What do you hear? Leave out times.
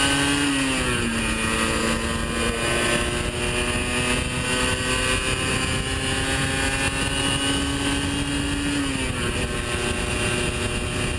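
Aprilia RS 50's 50 cc two-stroke single running under way, heard from on the bike.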